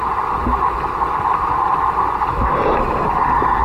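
Creek water rushing steadily, heard from an underwater camera on the streambed. It swells briefly with a few knocks just under three seconds in.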